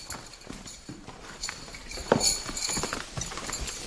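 Footsteps on a hard floor: a few irregular, faint steps and knocks, the strongest about two and a half seconds in.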